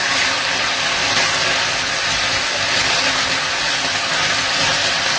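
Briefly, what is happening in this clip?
Chicken rolls sizzling steadily as they fry in a pan.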